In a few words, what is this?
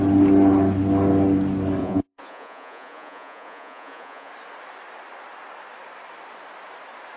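birds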